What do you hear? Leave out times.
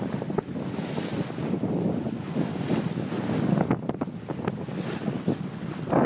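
Bow wave rushing and splashing along a sailboat's hull as it sails, with wind buffeting the microphone.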